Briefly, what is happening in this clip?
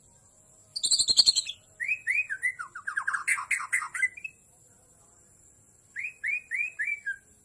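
Captive Bornean white-rumped shamas singing: a varied string of loud, clear whistles, quick trills and short runs of repeated notes.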